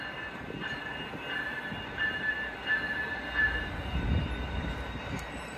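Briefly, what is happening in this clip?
Coaster commuter train led by a Siemens Charger diesel-electric locomotive approaching and pulling in alongside the platform.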